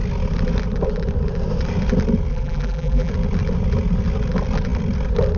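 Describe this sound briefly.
Cyclocross bike ridden hard off-road: loud rumble of tyres and wind on the microphone, with frequent rattles and clicks from the bike over rough ground.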